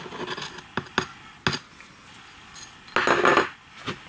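A small china saucer: light scraping and three sharp taps as the last sand-and-seed mix is shaken off it, then a short clinking clatter about three seconds in as it is set down on a wooden table, the loudest sound.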